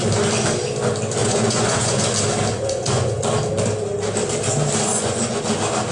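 Kachoris deep-frying in hot oil in a kadhai, a steady sizzle, while a metal skimmer lifts them out and clinks against the pan twice about three seconds in. A steady low hum runs underneath.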